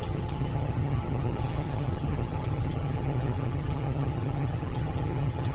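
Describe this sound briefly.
Steady low hum and rumble of a small fan motor running, with a faint constant whine over it.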